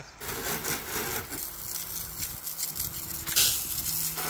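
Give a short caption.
Garden hose spraying water onto a car's wheel and bodywork.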